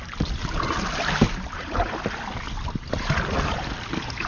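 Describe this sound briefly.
Double-bladed paddle strokes splashing in lake water beside an inflatable kayak, with wind rumbling on the microphone.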